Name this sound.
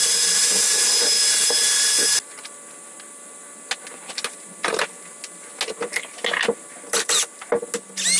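drill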